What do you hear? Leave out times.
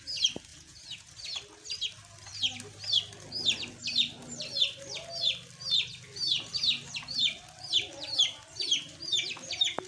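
A bird peeping over and over: short, high calls that fall in pitch.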